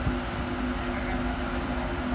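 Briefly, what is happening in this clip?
Steady mechanical hum with two steady tones, one of them pulsing, over a noise haze.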